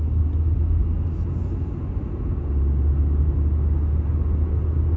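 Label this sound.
car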